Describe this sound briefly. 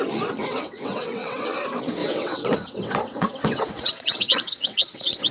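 Farmyard piglets and chickens calling as they crowd round to be fed.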